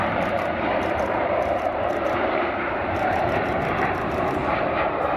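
Airbus A330's twin jet engines at takeoff thrust as the airliner lifts off and climbs away: a steady, loud jet noise.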